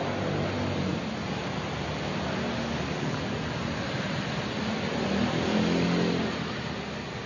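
Steady road traffic noise, with a motor vehicle's engine swelling and fading as it passes about five and a half seconds in.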